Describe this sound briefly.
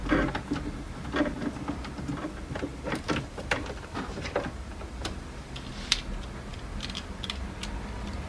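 Irregular small clicks and taps of a screwdriver turning the screws that fix the stand's metal bracket to the back of a Dell OptiPlex 3011 all-in-one PC, with knocks of the stand and tool being handled.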